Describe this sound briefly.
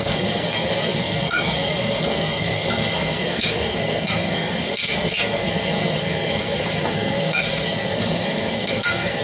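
Metal spoon clinking and scraping against a plate and the rim of a metal cooking pot while seasoning is scraped off the plate into the pot.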